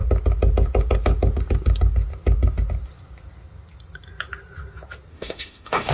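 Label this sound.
ink pad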